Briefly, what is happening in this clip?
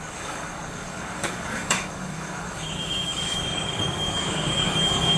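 Hinged plywood panels of a folding table being handled and folded: two light clicks.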